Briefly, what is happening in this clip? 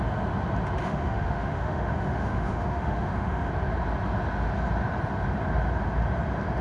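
Steady running noise of a Hokkaido Shinkansen bullet train at speed, heard from inside the passenger cabin.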